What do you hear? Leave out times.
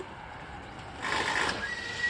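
A vehicle going by over steady background noise.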